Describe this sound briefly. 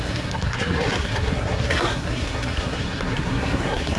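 A boat's motor running steadily, with waves washing and wind on the microphone.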